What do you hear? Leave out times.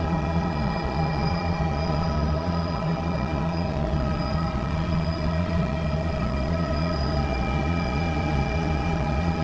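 Helicopter in flight heard from inside the cabin: a loud, steady drone of engine and rotors, a constant low hum under several steady higher whining tones.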